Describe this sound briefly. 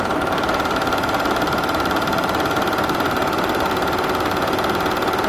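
Super 8 film projector running steadily, its motor and film transport making a constant mechanical whir with a steady hum.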